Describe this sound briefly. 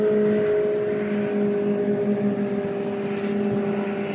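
A distant droning tone with overtones, slowly falling in pitch and fading away.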